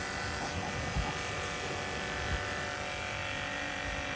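Small electric pressure washer running steadily: its motor and pump buzz while the water jet hisses against a motorcycle's rear wheel.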